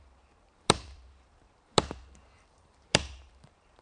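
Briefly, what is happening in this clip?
Hultafors hunting axe chopping into the trunk of a small standing tree in sharp, regular strikes.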